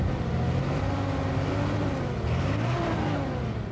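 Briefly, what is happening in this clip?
Diesel engine of a Nissan Diesel dump truck revving unevenly.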